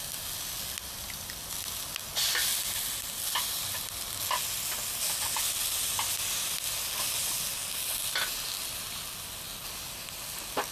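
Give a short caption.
Skewered octopus and shallots being laid on a wire grill rack over hot charcoal.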